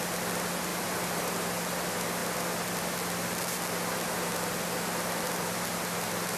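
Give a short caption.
Steady hiss with a faint, constant low hum underneath: the background noise of the Robinson R22 helicopter's cockpit audio in flight, with no one talking.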